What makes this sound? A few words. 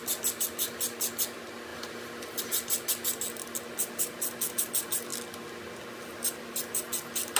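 ratchet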